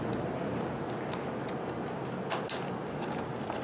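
Small plastic clicks and scrapes as a netbook's battery latches are slid and the battery pack is pulled out of its bay, with two sharper clicks about two and a half seconds in.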